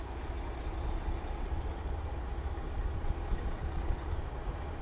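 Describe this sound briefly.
Heavy truck engine running steadily, a low rumble.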